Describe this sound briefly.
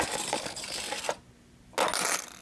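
Homemade littleBits and LEGO useless machine: a small servo turning LEGO gears runs in several short rattly bursts, with clicks and knocks from the cardboard box lid.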